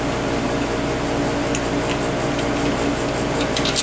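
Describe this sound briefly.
Steady workshop background hum: a fan-like machine noise holding several fixed tones.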